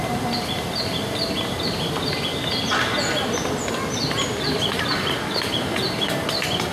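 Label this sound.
animal call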